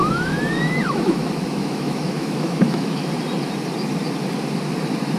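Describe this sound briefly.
Steady low rushing noise on a small fishing boat.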